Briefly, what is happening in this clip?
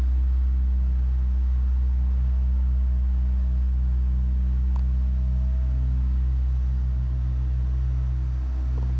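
Asphalt-paving machinery running steadily: a deep, even engine rumble with a low hum over it.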